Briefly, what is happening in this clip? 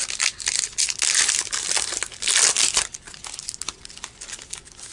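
Hands handling trading cards and their packaging: crinkling and tearing of wrapper and plastic, with scattered sharp taps and clicks and several longer stretches of rustling.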